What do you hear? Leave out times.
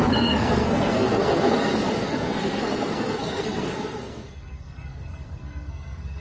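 Amtrak Siemens SC44 Charger diesel locomotive and its passenger cars passing at speed.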